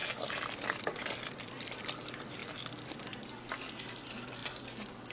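Hamburger Helper pasta in a milky sauce simmering and bubbling in a stainless steel pot as a spoon stirs it, with scattered light clicks through the bubbling.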